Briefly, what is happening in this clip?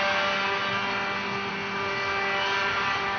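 Andreoni Standard 12 multi-spindle copy-milling machine running under cut: a steady machine hum made of several held tones, with the noisy rasp of its cutters milling wooden blanks.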